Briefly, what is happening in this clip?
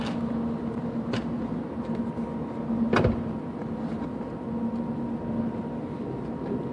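Steady low hum with scattered clicks and knocks.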